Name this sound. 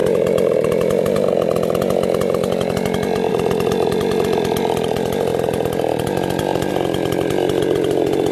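chainsaw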